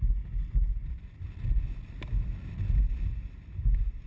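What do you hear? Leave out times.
Wind buffeting the microphone in uneven gusts of low rumble, over the wash of water along a dragon boat's hull as the crew paddles, with occasional sharp knocks.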